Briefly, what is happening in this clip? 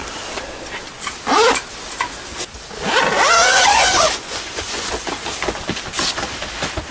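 Nylon bags and bedding rustling as a backpack is packed.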